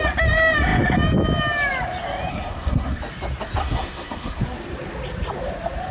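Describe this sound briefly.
Chicken calling.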